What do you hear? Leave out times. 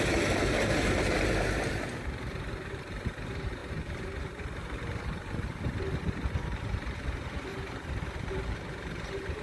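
Diesel engine of a Mitsubishi BD2J crawler bulldozer running close by.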